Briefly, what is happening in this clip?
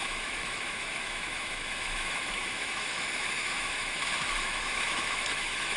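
Rushing whitewater of a class IV river rapid, heard from a kayak running it: a steady hiss of churning water.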